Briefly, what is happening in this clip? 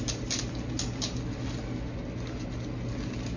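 Scattered light clicks and rustles of artificial rose stems being handled and fitted into a foam flower ball, over a steady low hum.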